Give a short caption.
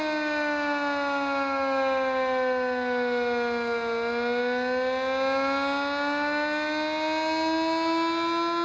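Sentry 10V outdoor warning siren sounding loudly in a wail.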